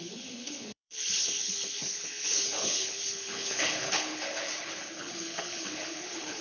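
Metal tool clicking and scraping against the pump flange of a steel fuel tank, over a steady hum and hiss. The sound drops out completely for a moment about half a second in.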